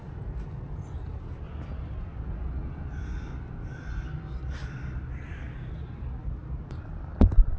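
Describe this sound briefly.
Tabby kitten purring in a steady low rumble while being stroked.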